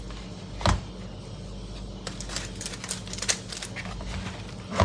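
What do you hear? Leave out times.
Plastic spoon scooping a thick fish and coconut-milk curry mixture and scraping and tapping it into aluminium-foil cups, with the foil crinkling: irregular light clicks and scrapes over a faint steady low hum.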